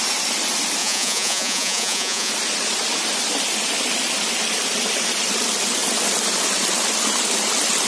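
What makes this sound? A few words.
waterfall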